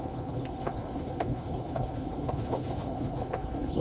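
Inside a car rolling slowly: a low steady engine and road hum with a faint steady whine, and light ticks about twice a second.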